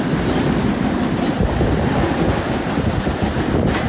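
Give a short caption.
Bombardier M7 electric multiple-unit train rolling past and pulling away as a steady rumble.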